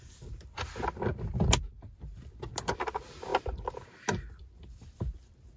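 Plastic glove box door of a 1987 Nissan Pulsar being pressed shut, with a string of irregular sharp clicks and knocks as its 3D-printed latch catches bump the opening, catches that are thought to stick out too far.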